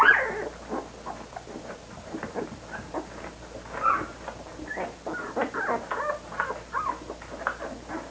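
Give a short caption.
Young nursing puppies whimpering and squeaking, many short high-pitched squeals in clusters, some of them rising and falling in pitch.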